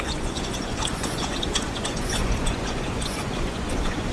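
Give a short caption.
Water trickling steadily.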